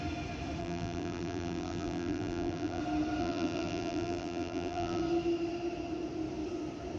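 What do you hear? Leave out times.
ICE 3 high-speed electric train rolling slowly alongside the platform as it pulls in, with a continuous rumble and several steady whining tones from its electric drive and wheels, echoing in the enclosed station hall.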